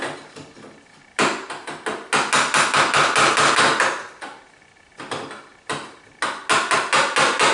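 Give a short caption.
Claw hammer tapping a Ryobi door latch mortising tool into the edge of a wooden door, chipping out the latch mortise. A few single taps.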